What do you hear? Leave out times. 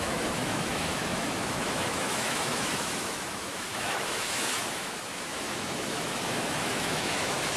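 Ocean surf breaking on the shore.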